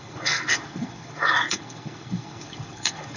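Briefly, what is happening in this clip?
Small scissors fussy-cutting around a stamped ghost image in paper.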